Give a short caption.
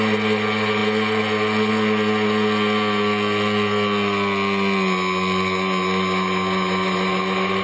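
Tricopter's electric motors and propellers running with a steady whine, heard up close from a camera mounted on the craft. The pitch steps up and down several times as the throttle changes in flight.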